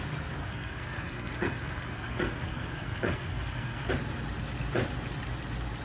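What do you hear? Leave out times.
Underwater ambience picked up by a submerged camera: a steady low engine hum carried through the water over a faint crackling hiss.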